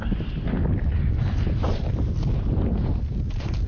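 Strong wind buffeting the microphone in a steady low rumble, with scattered crunches of footsteps on a crust of ice and sleet over snow.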